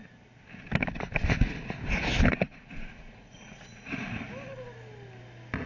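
Rustling, scraping bursts from a chest-mounted action camera rubbing against clothing and fabric as the child moves, loudest in the first half and again near the end. A faint tone glides down in pitch about four and a half seconds in.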